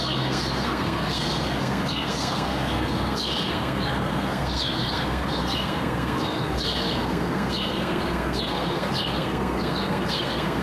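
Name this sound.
bird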